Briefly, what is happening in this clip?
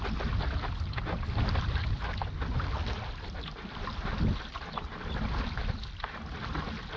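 Water splashing and lapping around a stand-up paddleboard as it moves along, with small splashes throughout.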